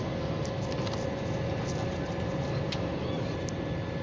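Jet airliner cabin noise from a window seat over the wing: the underwing turbofan engine and rushing air give a steady low rumble with a constant hum tone.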